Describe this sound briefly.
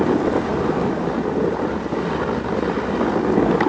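Husky-drawn dog sled on the move over snow: a steady rushing, scraping noise of the ride.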